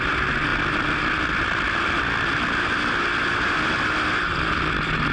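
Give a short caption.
WISSOTA dirt modified race car's V8 engine running at racing speed, heard onboard.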